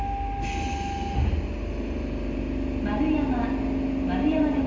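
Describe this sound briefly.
Rubber-tyred New Shuttle automated guideway train heard from inside, rumbling as it slows to a stop.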